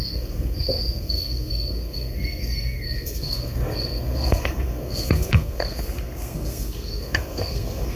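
Feeder crickets chirping, a steady run of short high chirps about three a second. A few sharp knocks come around four to five seconds in, the loudest of them near the end of that stretch.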